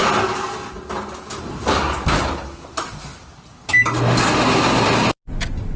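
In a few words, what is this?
oven and hood fan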